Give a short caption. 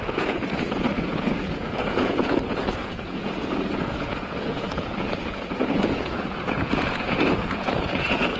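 Mountain bike tyres rolling through snow on a trail, a continuous crunching hiss with occasional knocks and rattles from the bike over bumps, and some wind on the microphone.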